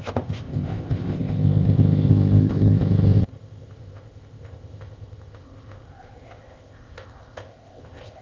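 Small underbone motorcycle engine running with some clatter. It grows louder, then stops abruptly about three seconds in, leaving a quieter low steady hum.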